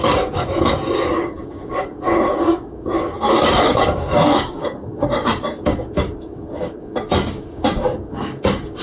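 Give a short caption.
Dishes and pans clattering and clinking as kitchenware is moved about to get a baking dish out. The knocks are irregular.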